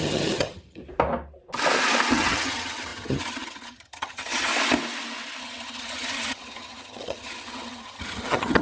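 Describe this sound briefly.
SmartReloader vibratory tumbler running steadily with a low hum.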